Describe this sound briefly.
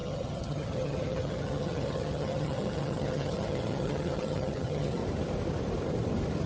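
Komatsu hydraulic excavator's diesel engine running steadily, with a constant whine over a noisy haze.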